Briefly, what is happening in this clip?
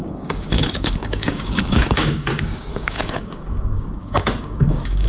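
Backing paper being peeled off a self-adhesive foam deck pad, with paper rustling and crinkling and a few sharp taps as the pad is handled and pressed onto the plastic kayak deck.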